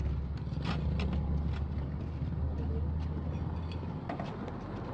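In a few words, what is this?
engine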